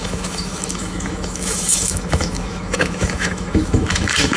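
Paper banknotes and the clear plastic pouch of a ring binder rustling and crinkling as a wad of cash is handled and pulled out, with a few faint taps; a brighter crinkle comes about one and a half seconds in and a few sharper rustles near the end.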